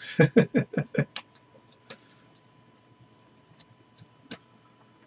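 Trading cards being handled and flipped through by hand: a quick run of about five soft snaps of card edges in the first second or so, then a few scattered light clicks.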